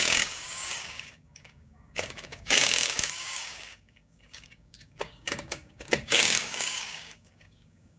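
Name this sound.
impact wrench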